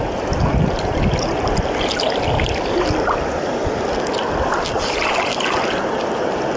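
Steady rush of river water, with a few faint ticks scattered through it.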